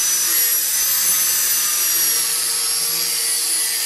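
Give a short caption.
Angle grinder running under load, its disc grinding the steel of a chainsaw guide bar. The motor gives a steady whine over a hissing rasp of abrasive on steel, and the pitch dips a little and recovers as pressure on the disc changes.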